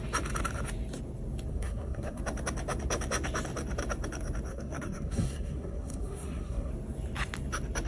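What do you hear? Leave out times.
Metal bottle-opener edge scraping the coating off a scratch-off lottery ticket: runs of quick scratching strokes broken by short pauses.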